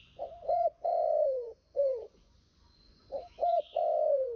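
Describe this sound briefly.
Spotted dove cooing.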